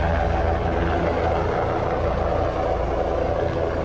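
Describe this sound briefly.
Helicopter turbine engine and rotor running loudly and steadily: a deep rumble with a thin high whine over it.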